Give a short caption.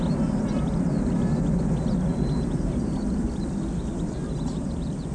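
Boeing 747-400 freighter's four jet engines rumbling as it climbs away after takeoff.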